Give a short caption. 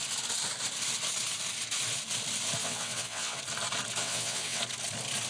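Heavy-duty aluminum foil crinkling and crackling as gloved hands smooth and press a sheet into place as a grill liner.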